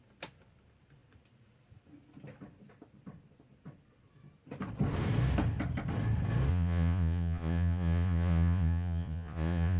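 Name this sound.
auto rickshaw engine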